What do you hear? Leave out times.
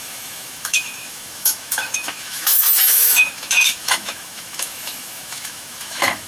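Light metal clinks, taps and scrapes of hand work on a Yamaha SRX600 engine as its cylinder is fitted down over the piston.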